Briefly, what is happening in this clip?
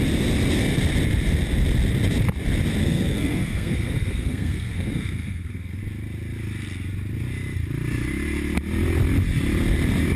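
1983 Husqvarna TC 500's two-stroke single-cylinder engine running hard on a motocross track, its revs rising and falling as the throttle is worked.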